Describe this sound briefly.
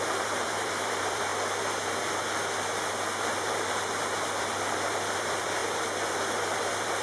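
Vacuum cleaner running steadily, its brush nozzle on the hose working over a quilted bedspread: a constant rushing hiss with a low hum underneath.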